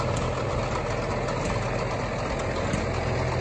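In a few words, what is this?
tractor engine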